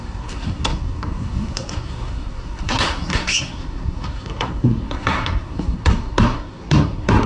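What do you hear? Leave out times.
Glazing beads being knocked into a uPVC door frame with a mallet to secure a new glass unit.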